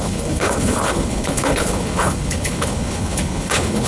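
A handful of faint, irregular clicks of aluminum knitting needles tapping together as knit and purl stitches are worked.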